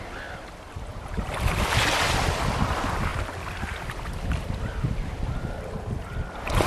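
Small Baltic Sea waves washing in over a pebble beach, surging into a hiss about one and a half seconds in and again, more strongly, near the end, over a steady low rumble.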